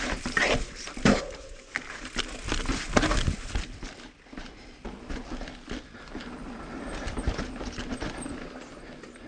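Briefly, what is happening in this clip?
Mountain bike descending a forest trail fast.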